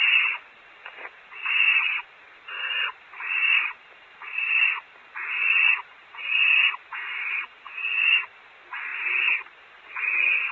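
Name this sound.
barn owl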